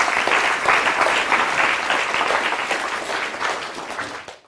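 Audience applauding: many hands clapping together, thinning out gradually and then cutting off abruptly shortly before the end.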